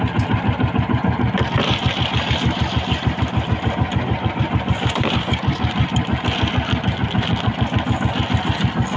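Small engine of an outrigger fishing boat running steadily at idle, a rapid even putter, with a few short sharp knocks on top.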